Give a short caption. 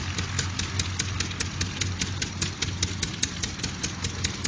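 Old Kirloskar 8 hp stationary single-cylinder diesel engine running steadily at idle, with an even, rapid firing beat and a low hum.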